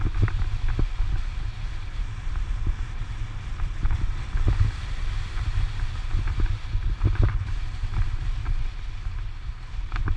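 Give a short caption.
Wind buffeting an action camera's microphone while riding a bicycle down a gravel dirt road. A steady low rumble is broken by frequent short clicks and knocks as the bike jolts over stones and ruts.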